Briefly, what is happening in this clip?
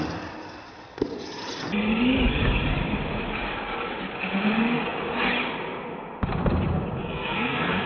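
RC monster truck's electric motors revving up and down and its tyres scuffing on concrete, with clattering knocks as it lands off ramps and tumbles.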